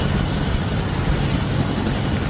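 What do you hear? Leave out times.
CH-47 Chinook tandem-rotor helicopter lifting off and flying away, its rotors beating steadily over a thin, high turbine whine.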